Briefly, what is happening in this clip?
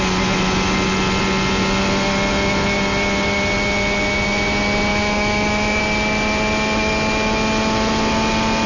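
Formula Mazda single-seater's engine heard from the cockpit, pulling hard with its pitch climbing slowly as the car accelerates down a straight.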